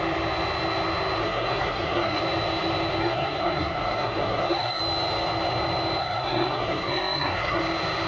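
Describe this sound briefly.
Boeing 747's four jet engines running at taxi power as the jumbo jet taxis past close by.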